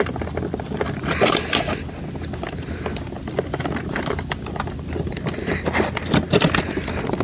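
Scissors snipping at the ties that hold a toy blaster in its cardboard box, with the packaging rustling. Faint, with a few sharp clicks about one and a half seconds in and again near the end.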